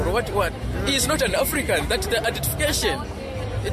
Hillbrow, Johannesburg, South Africa - hawkers
A recording of Ras, a hawker who makes a living selling sweets, cigarets & clothing of the streets. He's from Malawi.